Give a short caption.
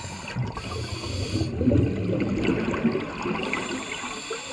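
Scuba diver breathing through a regulator underwater: a short hiss on each inhale.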